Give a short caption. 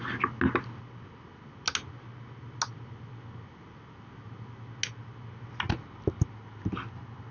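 Scattered single clicks of a computer pointing device, irregularly spaced and some in quick pairs, over a faint steady background hum.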